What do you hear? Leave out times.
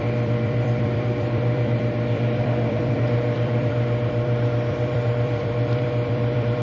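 Steady low mechanical hum made of several held tones.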